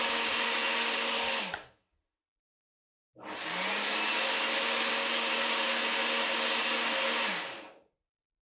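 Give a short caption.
Countertop blender running in four separate bursts, blending chopped ginger with water. The motor spins up at each start.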